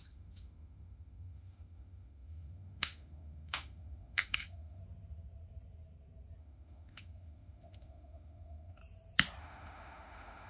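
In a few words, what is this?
torch lighter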